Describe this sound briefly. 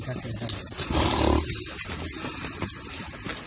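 Komodo dragons tearing at a deer carcass: scraping and rustling in dry leaf litter.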